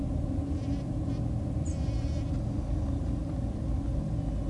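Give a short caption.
Buff-tailed bumblebee (Bombus terrestris) buzzing in flight as it works flowers, a steady low hum.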